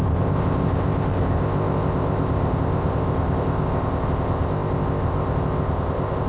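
Steady flight-deck noise of a Gulfstream G200 jet in climb: an even rush of airflow with a constant low engine hum and a faint steady tone.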